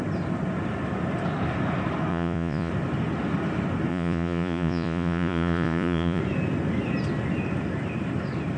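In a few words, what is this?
wind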